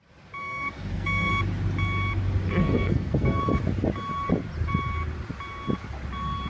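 Backhoe loader's reversing alarm beeping steadily, about three beeps every two seconds, over the steady rumble of its diesel engine. A run of short knocks and creaks comes between about three and six seconds in as the machine works the ash logs.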